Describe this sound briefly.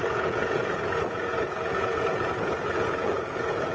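Boat engine running steadily at an even, unchanging pitch, with the wash of water under it.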